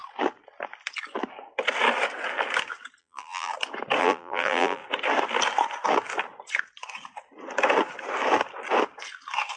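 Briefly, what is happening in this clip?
Block ice crunched and chewed close to a lapel microphone: loud, dense crunching in several runs split by short pauses.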